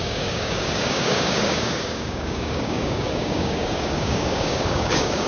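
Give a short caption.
Small waves breaking and washing on a shingle beach, a steady surf noise with wind on the microphone.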